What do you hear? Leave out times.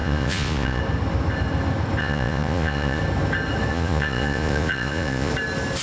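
VIA Rail GE P42DC diesel locomotives approaching and running past.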